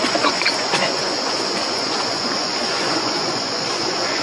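Steady high-pitched drone of forest insects, with a few short squeaks in the first second.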